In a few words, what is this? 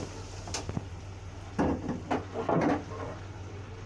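draining water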